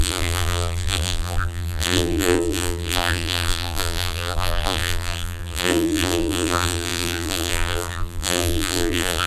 wasserorchester, platsch klavier
H2Orchester des Mobilen Musik Museums - Instrument Platsch Klavier - temporärer Standort - VW Autostadt
weitere Informationen unter